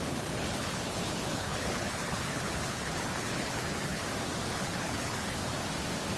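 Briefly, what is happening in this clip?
Waterfall's rushing water, a steady, even noise that holds without a break.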